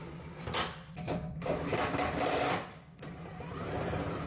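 Handheld power tool running the new heat shield bolts into their holes in short runs: a brief burst about a second in, then a longer run of about a second and a half, then a quieter stretch. A steady low hum sits underneath.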